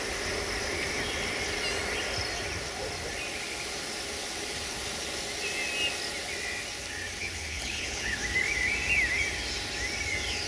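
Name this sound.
birds and insects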